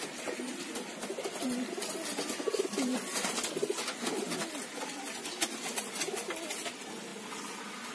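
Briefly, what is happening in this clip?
Domestic pigeons cooing in their loft, with scattered clicks and knocks.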